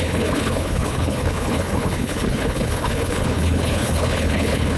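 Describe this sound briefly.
1953 Farmall tractor engine running steadily while the tractor pulls a rear grading blade along a gravel driveway.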